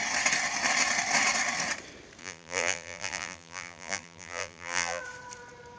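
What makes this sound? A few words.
ice auger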